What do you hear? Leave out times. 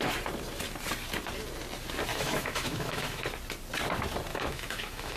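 Paper rustling and crinkling with scattered light clicks and taps: a folded paper poster being handled and opened out.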